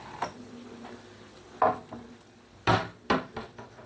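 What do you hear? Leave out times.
Kitchen clatter: about ten scattered clinks and knocks of dishes and containers as someone rummages through the kitchen for salt and pepper.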